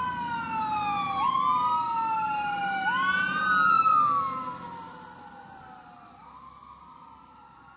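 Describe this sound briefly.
Fire engine sirens wailing as the truck approaches and passes.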